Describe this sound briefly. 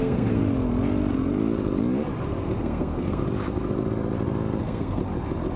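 Dirt bike engine revving up and down as the rider works the throttle.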